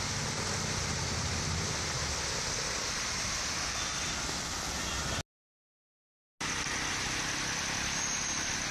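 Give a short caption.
Storm water rushing steadily into a lake, a constant even wash of noise.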